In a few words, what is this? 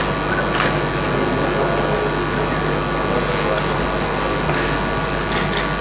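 electrical hum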